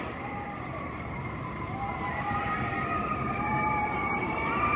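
S&S steel roller coaster train running along the track, a rumble with several whining tones that glide up and down with its speed, getting louder toward the end.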